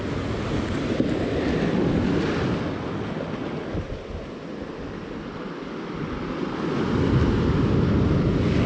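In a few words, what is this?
ocean waves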